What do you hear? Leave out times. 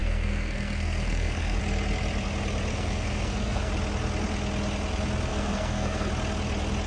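Heavy diesel engine of earthmoving machinery running steadily at low revs.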